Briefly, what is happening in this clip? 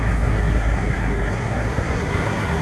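A car's cabin noise while driving.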